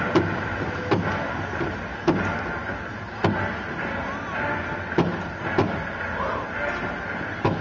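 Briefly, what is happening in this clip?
Marching drums struck in sharp single strokes, spaced unevenly, over the murmur of a crowd.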